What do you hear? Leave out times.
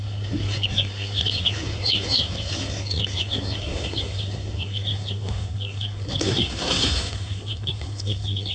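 Two-week-old chicks (cream crested legbar, buff orpington, black sexlink and silkie) peeping in a brooder: quick, high, falling peeps in runs, over a steady low hum.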